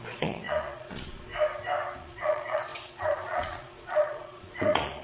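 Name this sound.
dog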